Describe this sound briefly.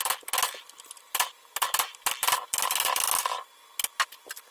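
Small steel pin punch clicking and tapping, metal on metal, against the cross pin of a pinned-and-welded birdcage flash hider as the pin is worked back and forth.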